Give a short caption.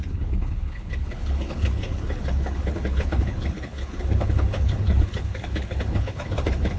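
Chrysler minivan engine idling with a loud, rapid crunching knock over a steady low rumble.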